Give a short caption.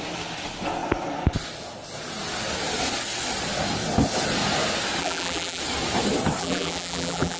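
Carpet extractor's vacuum running steadily while the cleaning wand is drawn over wet carpet, with a hiss of air and rinse water sucked through the wand head.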